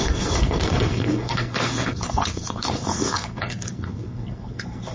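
English bulldog crunching and chewing a dried bison lung cube treat: a run of crisp crunches, loudest about a second in, tapering off to faint chewing after about three and a half seconds.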